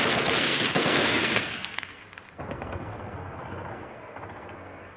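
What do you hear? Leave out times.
A jeep-mounted heavy machine gun firing rapid automatic fire in three long runs.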